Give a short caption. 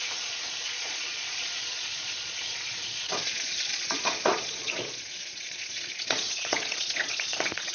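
Nigella seeds and split chillies sizzling in hot oil in a kadai.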